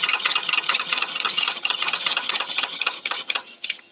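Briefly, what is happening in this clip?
Rapid, irregular pattering of diesel fuel dripping and splashing from the tractor's fuel filter into a bucket of drained oil.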